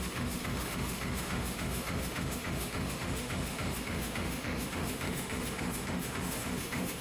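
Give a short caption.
CNC sheet-feed press line stamping 83 mm tin can ends at high speed, a fast, even beat of press strokes over the steady running of the line and its curling machine.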